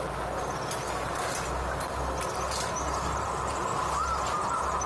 At the community gardens. Rumbling of the irrigation channel. Passing-by of a bike and a train.
Ille-sur-Têt, France, 18 July 2011